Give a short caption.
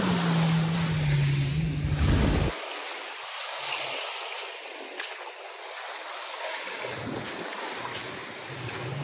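Sea waves washing on a beach under wind.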